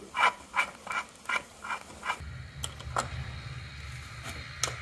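Light clicks and taps of hands working on metal engine parts: a quick run of about three taps a second, then a low hum comes in with a few scattered clicks while the distributor is handled.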